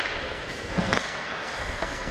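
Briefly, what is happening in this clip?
Ice hockey heard from a helmet-mounted camera: skate blades scraping the ice, with sharp clacks of sticks and puck here and there and players' voices.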